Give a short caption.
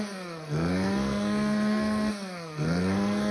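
Mitsubishi TB26 26 cc two-stroke brush cutter engine revved over and over.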